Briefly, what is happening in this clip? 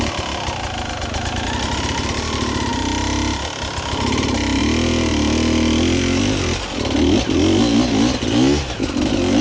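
Enduro motorcycle engine heard from on the bike, revving up and dropping back again and again as the throttle is worked on a rough climb.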